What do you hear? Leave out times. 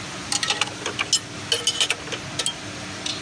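Heidelberg Printmaster PM 74 offset press humming steadily during a plate change.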